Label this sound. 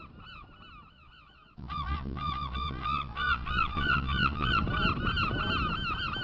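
bird flock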